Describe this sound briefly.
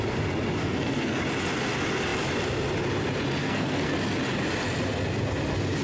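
Loaded log wagons of a freight train rolling past at close range, their wheels clattering and squealing on the track.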